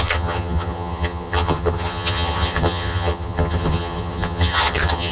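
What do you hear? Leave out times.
Scattered light clicks and knocks of laminate flooring pieces being handled and worked on a table top.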